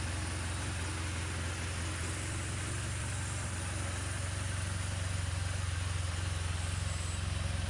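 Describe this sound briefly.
BMW R1200GS boxer-twin engine idling steadily.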